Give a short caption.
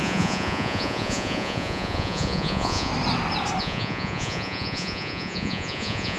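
Street ambience: a steady wash of traffic noise with small birds chirping rapidly and repeatedly in the street trees.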